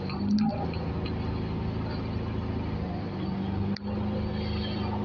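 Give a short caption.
Engine of a truck-mounted crane running steadily under load as it lifts a steel frame on its hook, with two brief dips in level.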